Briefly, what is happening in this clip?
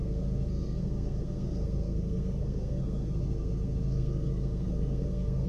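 Steady low rumble of an idling engine, with a few faint high chirps now and then.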